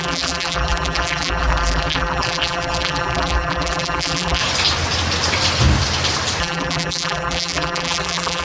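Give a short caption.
Steady pattering water noise, dense with small drips and splashes.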